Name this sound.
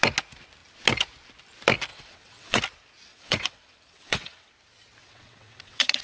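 axe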